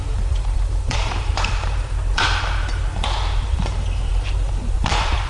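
Badminton rackets striking a shuttlecock back and forth in a rally: about five sharp cracks, roughly a half-second to a second apart, over a steady low hall hum.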